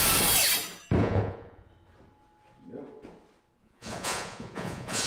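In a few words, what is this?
circular saw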